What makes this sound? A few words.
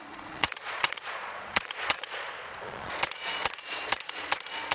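rifle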